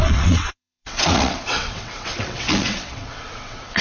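The end of a cat's meow falling in pitch, then a few knocks and rattles of a door, with a sharper bang near the end.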